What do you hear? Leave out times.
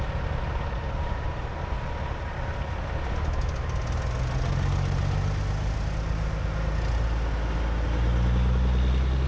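Peterbilt semi truck's diesel engine pulling away under a heavy oversize load, its note climbing through each gear and dropping back at every upshift, several shifts in a row.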